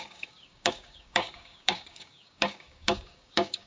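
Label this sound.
chopping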